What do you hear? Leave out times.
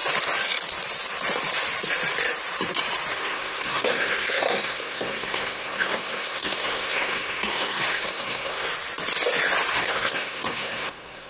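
Food sizzling as it fries in a pan, stirred with a utensil that clicks and scrapes against the pan many times.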